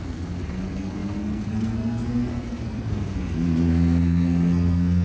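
Motor vehicle engine running close by, its pitch rising slightly, then louder and steady from a little past halfway, over general street noise.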